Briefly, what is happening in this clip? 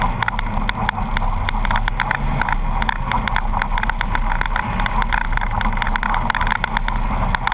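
Polaris RZR 800 side-by-side's twin-cylinder engine running steadily, heard from on board, with constant rattling and knocking from the machine jolting over a rough snowy track.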